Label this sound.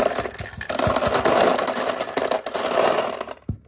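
marbles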